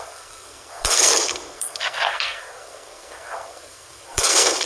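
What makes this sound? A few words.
pistol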